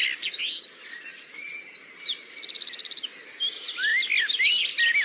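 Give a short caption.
Wild songbirds singing together.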